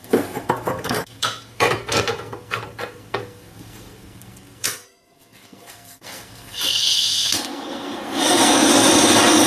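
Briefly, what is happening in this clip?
Metalworking by hand on sheet steel.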